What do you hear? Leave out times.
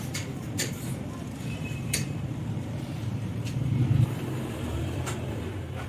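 Tin snips cutting wire mesh.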